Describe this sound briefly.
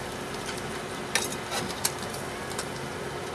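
Oil crackling and popping irregularly as small whole fish deep-fry in a pot, over a faint steady hum.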